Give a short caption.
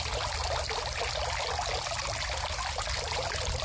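Steady rushing hiss, like running water, with a faint low rumble underneath.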